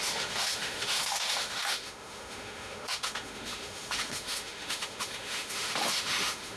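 Small black plastic plant pots being handled and knocked while repotting: light clacks and rustling, with one sharp knock about two and a half seconds in.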